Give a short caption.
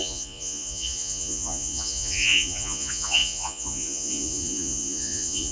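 Night insects, crickets, chirring steadily in a fast, even high pulse, with a thin steady whistle-like tone beneath and scattered short chirps from other animals.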